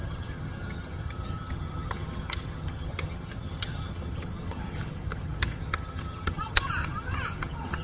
楓樹腳公園, Bade Dist., Taoyuan City - in the Park
in the park, birds sound, traffic sound
Bade District, Taoyuan City, Taiwan, 18 July 2017, 17:41